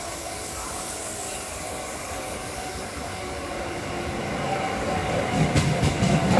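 Shin-Keisei 8800-series electric commuter train (set 8804) approaching and pulling into the station. Its rumble grows louder as it nears, and its wheels click over the rail joints for the last second or two.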